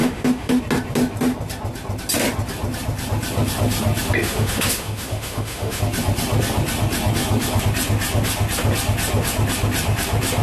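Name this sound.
power hammer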